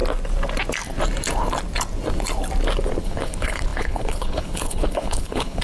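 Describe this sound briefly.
Close-up sounds of a person biting and chewing a large shrimp coated in spicy chili sauce, picked up on a clip-on microphone: a dense, continuous run of small crunches and wet clicks.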